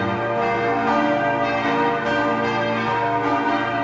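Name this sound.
church bell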